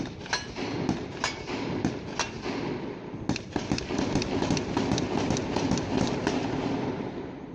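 Rifle fire: many sharp shots in quick, irregular succession, several a second at times, with a rolling echo off the surrounding hills between them. The echo fades away near the end, after the last shot.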